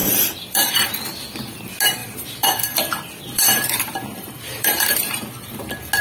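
Spoon stirring chunks of raw marinated jackfruit in a ceramic bowl, with a sharp clink of metal on the bowl every second or so.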